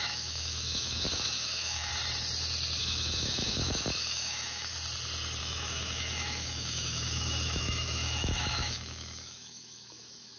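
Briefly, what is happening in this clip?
Belt grinder running, with the steel blade of an old putty knife pressed to the moving belt: a steady grinding hiss and squeal over the motor's hum, with a few jolts as the blade meets the belt.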